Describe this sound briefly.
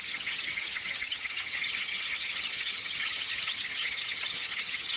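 Fish pieces frying in hot oil in a pan: a dense, steady sizzle.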